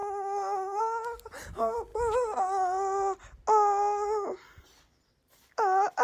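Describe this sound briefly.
Wordless singing in a high voice: long, held notes that bend up and down, in phrases separated by short breaks.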